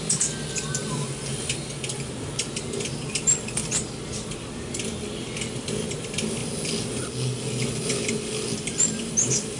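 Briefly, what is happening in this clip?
Many hummingbirds chipping and twittering around a cluster of feeders.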